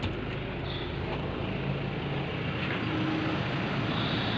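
Toyota Coaster bus engine idling steadily, a low hum heard from inside the cabin, with a single click about a quarter second in.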